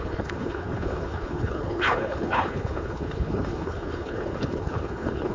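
A dog barks three short times: once right at the start and twice about half a second apart a little past one and a half seconds in. Steady wind noise on the microphone runs underneath.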